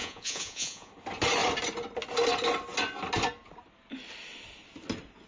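Bosch dishwasher's loaded racks rattling, with crockery clinking, as the racks are pushed in and the door is shut, ending with a click from the door. The door fails to latch.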